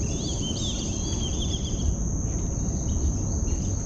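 Steady high-pitched insect drone with a run of quick bird chirps in the first two seconds, over a loud low rumble.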